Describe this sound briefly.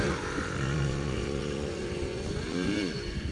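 Yamaha TDR 125's two-stroke single-cylinder engine revving up and down several times as the motorcycle rides along a dirt track.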